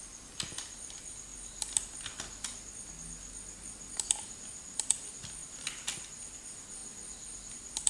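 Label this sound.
keyboard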